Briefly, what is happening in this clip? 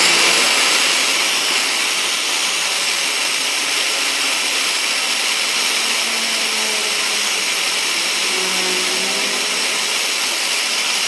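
A small bench lathe motor running with a steady hum as it spins a wire coil in its chuck.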